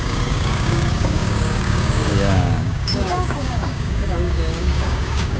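A few people talking off-mic in short snatches over a steady low rumble.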